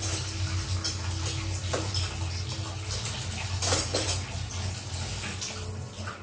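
Water running and splashing in a kitchen sink, with a few short knocks about one, two and four seconds in. It fades towards the end.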